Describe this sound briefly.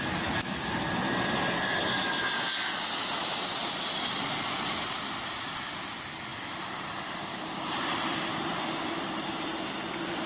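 Twin-engine Boeing 777 jet engines at takeoff thrust, a loud steady jet noise through the takeoff roll and climb-out, changing abruptly at several cuts.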